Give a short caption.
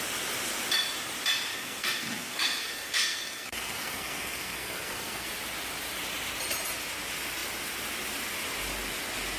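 Heavy rain pouring down in a steady hiss, broken by two runs of sharp, ringing hammer blows on metal.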